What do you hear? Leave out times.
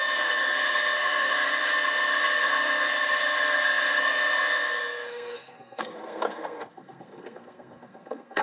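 Grizzly G0462 variable-speed wood lathe spinning an aromatic cedar bowl blank while a gouge cuts its face: a steady high whine with a hiss of cutting.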